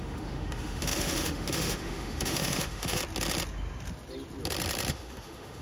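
Still-camera shutters firing in rapid bursts, several runs of fast clicks each lasting about a quarter to half a second, over background talk and street noise.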